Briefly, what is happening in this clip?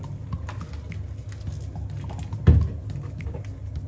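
Kitchen handling noises: scattered light clicks and knocks.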